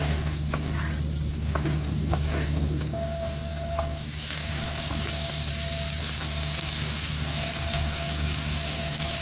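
A knife chops through roast meat on a wooden cutting board in a few sharp knocks; about three seconds in, this gives way to meat sizzling on a portable gas grill, with occasional clicks of tongs on the grate.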